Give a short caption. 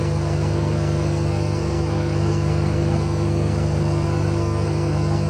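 An engine running at a constant speed, a loud, even drone that holds the same pitch and level throughout.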